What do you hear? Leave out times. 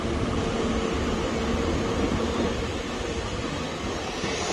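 DEMU passenger train running, heard from its open doorway.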